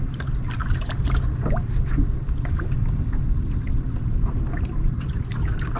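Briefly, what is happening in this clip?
Small waves lapping and slapping against a fishing boat's hull in irregular little splashes over a steady low wind rumble.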